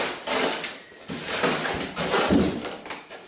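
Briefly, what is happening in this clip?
Clear plastic stretch wrap being cut and pulled off polystyrene foam packing, crinkling and rustling, with the foam blocks rubbing and scraping against each other.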